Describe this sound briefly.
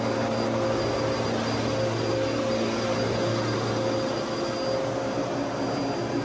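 Upright vacuum cleaner running while it is pushed across low-pile carpet: a steady motor drone with a thin high whine.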